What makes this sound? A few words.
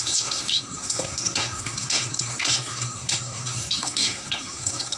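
frying oil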